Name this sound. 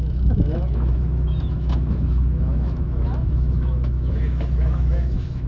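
boat engine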